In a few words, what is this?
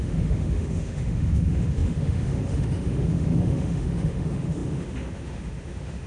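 thunder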